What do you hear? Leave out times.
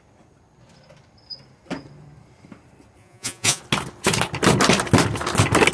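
A tilapia thrashing and slapping about.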